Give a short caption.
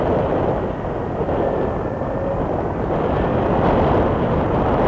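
Slow Flyer 1400 radio-controlled model airplane in powered flight, heard through its onboard camera's microphone: a loud, steady rush of wind and motor noise, with a faint whine that wavers slightly in pitch.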